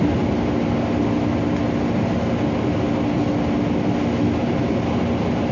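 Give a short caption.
KRL commuter electric train running along the line, heard from inside the carriage: a steady rumble of the wheels on the rails with a constant hum.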